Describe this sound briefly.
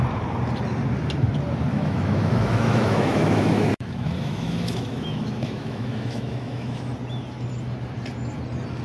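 Road traffic on the street alongside.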